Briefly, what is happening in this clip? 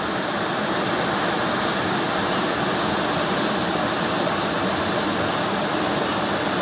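Waterfall rushing.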